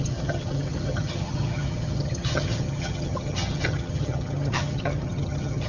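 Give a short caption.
Two-stroke fuel mix pouring from a gas can's spout into a string trimmer's plastic fuel tank, a steady trickle with small scattered ticks.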